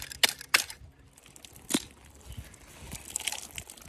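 Small hammer tapping on the shell of a kina (New Zealand sea urchin) to crack it: three sharp taps within the first second and another about two seconds in. Then faint crackling as the cracked shell is pried apart by hand.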